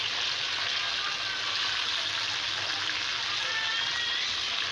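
Pieces of chicken breast coated in cornflour and egg white sizzling steadily in hot oil in a pan as they are turned with a silicone spatula. The chicken is fried to a light golden colour and done.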